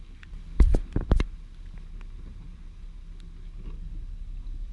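A few loud knocks about a second in, the GoPro being handled and bumped as it is moved from outside the pickup truck into the cab, over a steady low rumble of the truck.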